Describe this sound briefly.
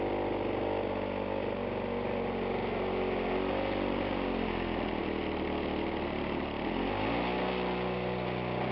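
ZDZ 40 single-cylinder two-stroke petrol engine of a model aerobatic plane running on the ground with its propeller turning.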